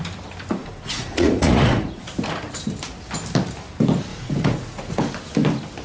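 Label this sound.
door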